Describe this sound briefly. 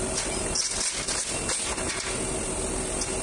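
Small hammer knocking irregularly on a flame-cut steel plate flange ring: a scattering of sharp metal knocks over a steady workshop hum.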